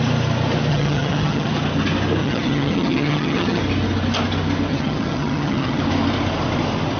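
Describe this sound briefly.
A motor vehicle's engine running close by amid street noise.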